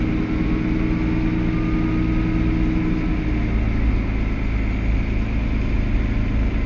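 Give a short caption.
Karosa B931E city bus heard from inside the passenger cabin: the engine runs steadily.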